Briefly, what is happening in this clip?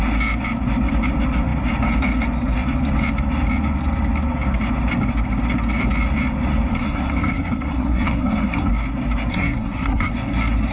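Off-road vehicle's engine running steadily under way along a dirt trail, heard as a deep, continuous rumble.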